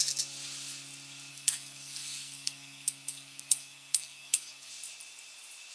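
Stainless mesh strainer being tapped and shaken over a stainless steel bowl, giving a short run of light clicks and taps as drained glass noodles and wood ear mushroom are knocked out of it. A brief fading hiss opens it.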